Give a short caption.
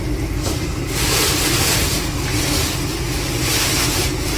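Hands pulling and stretching oiled semolina dough thin across a stone countertop.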